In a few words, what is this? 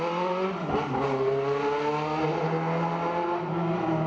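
motorcycle engine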